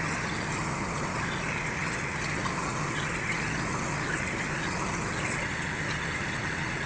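Pressure-washer spray rinsing the house siding: a steady hiss of water jetting from an extension wand and spattering against the wall.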